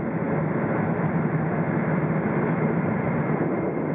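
Steady rush of engine and airflow noise inside the cabin of a Boeing 777-300ER with GE90-115B engines, descending on approach, with a low hum under an even roar.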